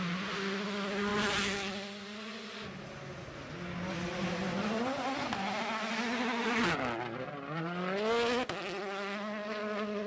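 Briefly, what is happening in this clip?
2017 World Rally Car engines, 1.6-litre turbocharged four-cylinders, revving hard as several cars pass in turn on gravel stages. Their pitch rises and drops sharply again and again with each gear change and lift.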